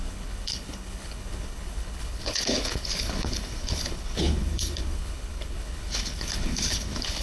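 Irregular light clicks, taps and short scrapes of small objects being handled, the sharpest a little under two and a half and about three seconds in, with a dull knock about four seconds in.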